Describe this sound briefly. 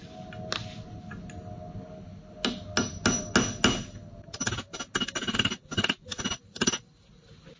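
Steel hand tools clinking and tapping on the metal parts of a rear differential: scattered knocks.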